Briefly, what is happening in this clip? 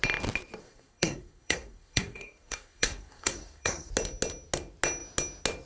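Blacksmith's hand hammer striking a hot iron horseshoe on an anvil.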